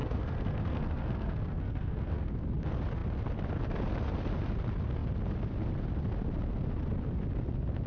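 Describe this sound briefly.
Wind buffeting the camera microphone.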